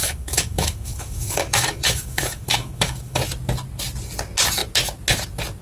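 A deck of tarot cards being shuffled by hand: a run of short, irregular card snaps, a few each second.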